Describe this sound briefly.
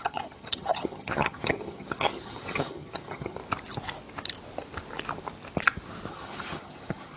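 Close-miked mouth sounds of cotton candy being eaten: many short, irregular wet clicks and lip smacks as the floss melts in the mouth.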